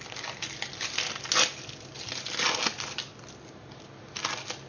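Plastic film wrapper of a Toastinette processed cheese slice crinkling as it is peeled open by hand, in a few short crackles.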